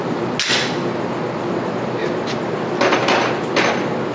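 Gunshots at an indoor shooting range: one sharp shot about half a second in, then three more in quick succession around three seconds in.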